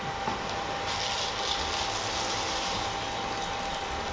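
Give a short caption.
Dry risotto rice poured from a plastic bowl into a hot frying pan of butter and onion.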